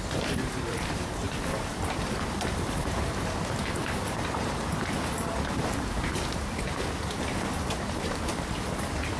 Casement square, Cobh, Co. Cork, Ireland - world listening day soundwalk
an excerpt from our wld2017 soundwalk
18 July 2017, 13:35